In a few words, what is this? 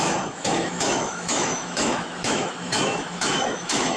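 forging hammer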